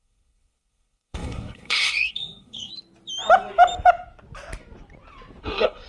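Dead silence, then a rising high squeal and a few short high chirps, followed by a man's exaggerated vocal reaction: three short yelps and, near the end, drawn-out moaning cries.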